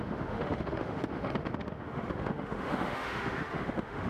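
Wind buffeting the microphone over the rumble of a moving car, with short crackles and a brief rise in hiss about three seconds in.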